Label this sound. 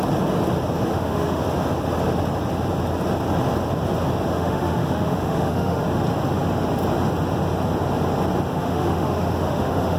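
vehicle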